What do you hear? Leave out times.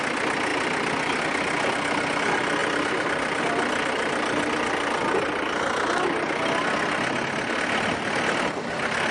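John Deere compact tractor's engine running steadily as the tractor drives along a dirt track.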